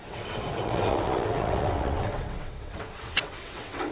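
Machine-room-less traction lift car running in its shaft: a rumble with a low hum that builds over the first second, holds steady, then eases off, with one sharp click a little before the end.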